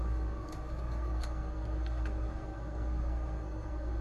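Steady low background hum with a few faint, light clicks in the first half, from small plastic diamond-painting drill containers being handled and set down.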